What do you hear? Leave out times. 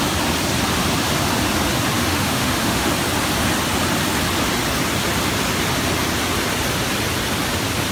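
Whitewater at Nooksack Falls cascading over boulders into a pool: a steady, loud rushing of falling water.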